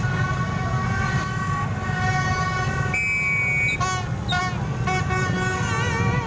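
Many motorbike horns honking at once over the steady running of a stream of motorbike engines. A strong long horn blast comes about two and a half seconds in, then several short toots, and a wavering horn tone near the end.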